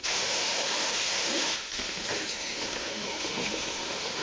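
A stream of hot water pouring into a plastic bucket of soapy homemade laundry detergent mix, filling it up. It starts suddenly just after the beginning and runs steadily, easing a little after about two seconds.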